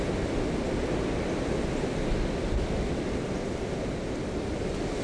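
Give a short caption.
Windstorm gusting through bare winter trees, picked up with a parabolic microphone.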